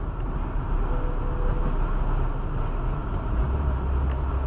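Car driving at low speed, heard from inside the cabin: a steady low rumble of engine and tyre road noise.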